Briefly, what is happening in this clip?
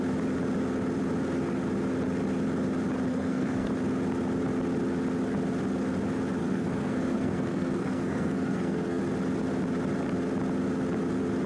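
Cessna 150's Continental O-200 four-cylinder engine and propeller running steadily in level flight, heard inside the cabin as a constant hum with a few fixed tones and no change in pitch.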